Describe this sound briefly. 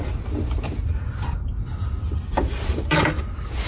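Hammer blows on a wooden block, driving the steering shaft coupling onto the steering gear's splines.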